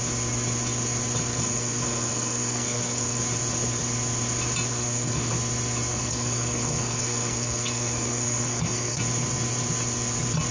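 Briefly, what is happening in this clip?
Occasional light metallic clicks of a screwdriver turning a power valve into the cast-metal fuel bowl of a Rochester 2G (2-jet) carburetor, over a steady background hum. About eight sharp clicks are spread out.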